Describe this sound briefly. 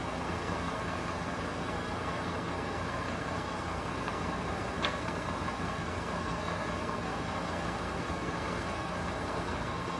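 Steady engine idling and road traffic noise, with a steady high whine running underneath.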